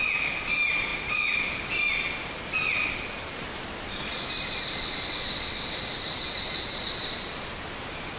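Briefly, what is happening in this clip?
Forest ambience.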